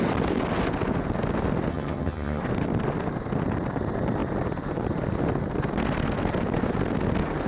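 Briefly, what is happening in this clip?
Snowmobile under way on a snow trail.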